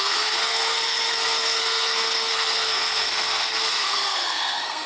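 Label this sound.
electric drill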